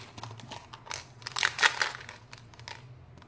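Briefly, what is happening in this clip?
Small hard candies and mints rattling and clicking as they are shaken and poured from plastic containers into a palm, with plastic lids snapping and packaging crinkling. A series of separate clicks and rattles with a few louder, longer rattling bursts.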